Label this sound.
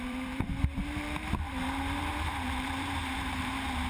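motorcycle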